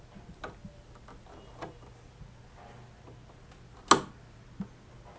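An Ethernet cable's RJ45 plug being pushed into the LAN port on the back of an LG TV: a few faint taps and scrapes, then one sharp click about four seconds in as the plug latches, and a smaller click just after.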